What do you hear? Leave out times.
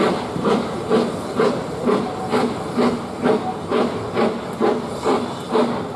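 Steam locomotive working a train away from the station.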